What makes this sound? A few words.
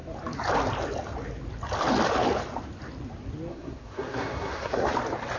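water splashing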